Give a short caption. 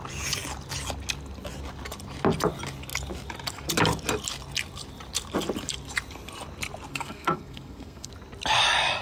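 People eating and chewing.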